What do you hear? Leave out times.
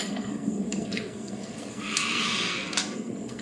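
Scattered light clicks and knocks of parts and hand tools being handled during scooter reassembly.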